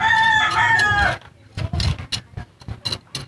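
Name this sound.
rooster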